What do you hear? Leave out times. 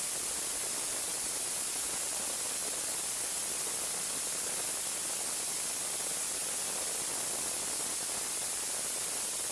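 Steady hiss like static or white noise, even throughout, with no knocks or clicks standing out above it.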